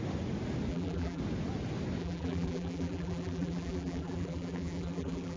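Steady loud rushing of wind buffeting the microphone while riding an ATV, with the machine's engine and tyres running underneath.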